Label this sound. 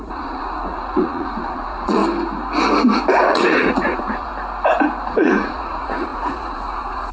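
cat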